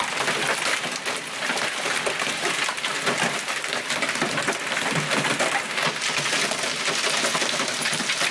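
Heavy hail pelting down: a dense, continuous clatter of hailstones striking the driveway and surroundings.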